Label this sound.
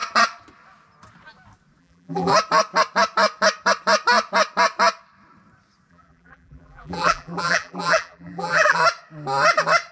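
game call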